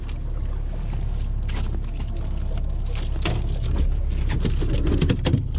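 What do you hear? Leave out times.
A boat's outboard motor running at a steady low rumble, with irregular knocks and clatter on the fiberglass deck as a freshly netted coho is handled.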